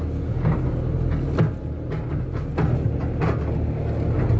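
Kato crawler excavator's diesel engine running steadily under work, with several sharp knocks spread through it.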